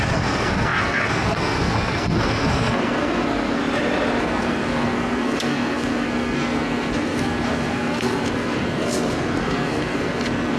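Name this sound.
traffic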